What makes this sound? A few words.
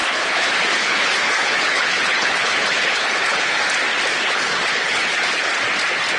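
applause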